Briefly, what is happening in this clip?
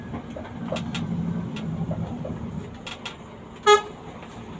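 Vehicle engine running with road noise, heard from inside the cab while driving slowly.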